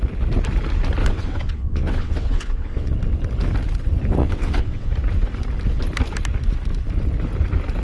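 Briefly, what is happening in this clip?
Mountain bike descending a dirt singletrack at speed, recorded from a chest-mounted camera: wind rushing over the microphone, tyres on dirt, and the bike rattling and knocking over roots and bumps.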